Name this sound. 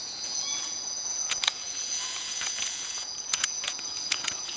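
insects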